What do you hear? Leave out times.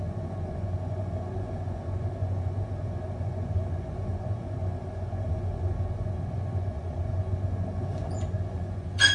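Potter's wheel motor running with a steady hum.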